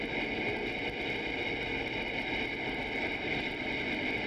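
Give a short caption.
CB radio receiver on channel 19 giving off steady static and hiss with a band of steady whining tones, no one talking on the channel.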